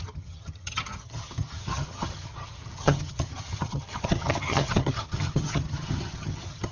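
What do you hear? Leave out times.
Unpacking a cardboard shipping box by hand: irregular rustling, crinkling and tearing of cardboard and packing material, with scattered clicks and knocks as plastic supplement containers are handled and set down.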